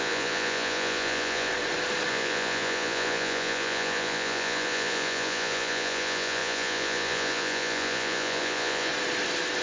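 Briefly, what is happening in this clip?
CNC router running its automatic tool-length measurement, with the spindle moving down over the tool-length sensor.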